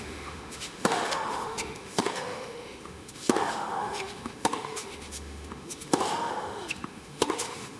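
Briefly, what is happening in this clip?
Tennis rally on a hard court.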